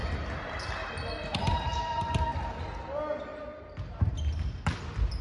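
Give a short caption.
Indoor volleyball play: players' voices calling and shouting throughout, over sharp slaps of the ball being struck and echoing thuds. The sound rings in a large gymnasium.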